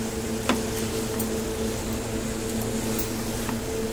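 A steady motor hum with a few faint pitched tones runs throughout. Over it are light knocks of a spatula stirring jackfruit pieces and masala in a nonstick kadhai: a clear knock a little under a second in, and fainter ones later.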